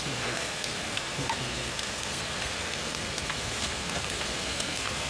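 A steady hiss, with a few sharp, irregular slaps of forearms and hands meeting in a Wing Chun contact drill.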